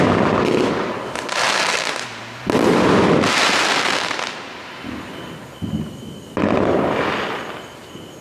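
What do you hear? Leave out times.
Celtic Fireworks Mother Load, an 85-shot 20 mm firework cake, firing its last shots.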